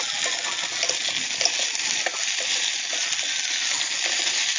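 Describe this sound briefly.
Sliced potatoes frying in hot oil in a pan, a steady sizzle, with a spatula scraping and tapping the pan as they are stirred.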